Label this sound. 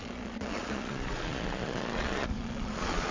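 ocean surf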